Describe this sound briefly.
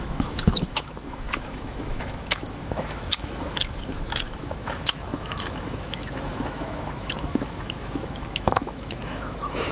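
Close-up eating sounds of a person chewing octopus and Khmer rice noodles: irregular wet smacks and clicks of the mouth.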